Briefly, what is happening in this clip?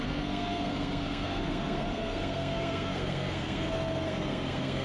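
Berlin S-Bahn class 480 electric train heard from inside the car while running: a loud, steady drone with rail noise. The traction motors' whine falls slowly in pitch as the train slows. The drone is an odd one.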